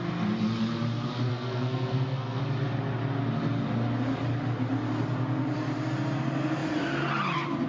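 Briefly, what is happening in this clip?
Toyota GR Yaris's turbocharged 1.6-litre three-cylinder engine, with an aftermarket exhaust, at full throttle on a quarter-mile drag run. Heard from inside the cabin, it rises steadily in pitch through a gear.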